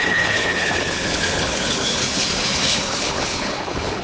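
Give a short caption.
Airbus A330-300 jet airliner on landing approach passing low overhead.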